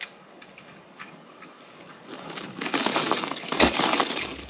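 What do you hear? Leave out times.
Tom turkey strutting close by: feathers rustling.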